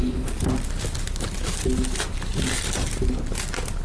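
Clear plastic shrink-wrap being pulled off a cardboard model-kit box, crinkling and crackling, with a few louder snaps in the first two seconds.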